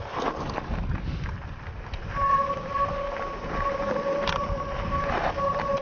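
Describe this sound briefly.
Mountain e-bike rolling fast down a rocky gravel path: continuous tyre rumble and wind noise, with rattles and sharp knocks from the bike over stones.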